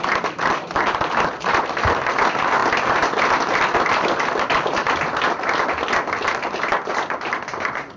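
Audience applauding: many hands clapping loudly and densely, dying away near the end.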